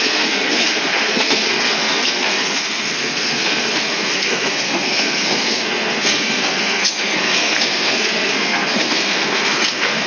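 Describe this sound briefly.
Soft blister packing machine running: a loud, steady mechanical clatter with occasional sharp clicks.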